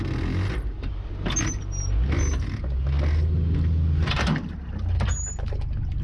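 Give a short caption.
The boat's outboard motor runs steadily as the boat is powered onto its trailer.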